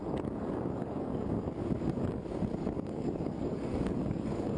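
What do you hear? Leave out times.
Steady, loud wind rushing and buffeting over the microphone of a camera mounted on a radio-controlled model plane in flight.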